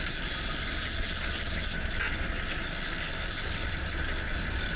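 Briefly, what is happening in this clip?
Big-game fishing reel being cranked.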